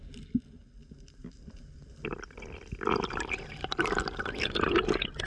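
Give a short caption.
Underwater sound through a diving camera.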